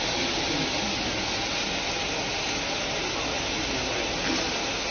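Steady hiss of steam escaping from the LNER A3 steam locomotive Flying Scotsman.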